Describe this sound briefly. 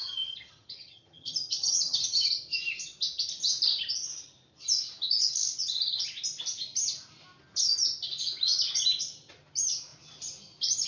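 Caged Horsfield's bush larks (branjangan, Parva type) singing.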